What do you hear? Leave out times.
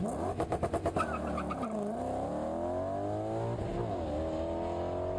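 Audi B8 S5's 4.2-litre V8 with test pipes in place of the catalytic converters and a 2.5-inch stainless cat-back exhaust. It holds a steady note at the drag strip start line.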